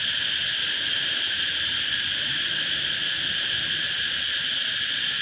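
Steady, shrill insect chorus, an unbroken high buzz that holds at an even level.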